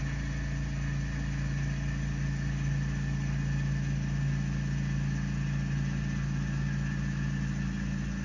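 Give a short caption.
Tormach 770 CNC mill running a cut in Inconel 718 with a six-flute Kennametal HARVI III end mill under flood coolant: a loud, steady low machine hum.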